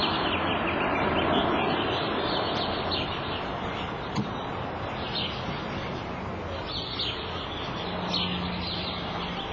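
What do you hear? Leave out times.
Outdoor ambience of birds chirping over a steady background hiss.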